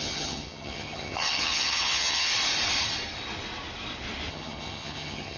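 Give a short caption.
Freight car wheels on a passing Norfolk Southern train squealing against the rails in a run of loud, shrill bursts.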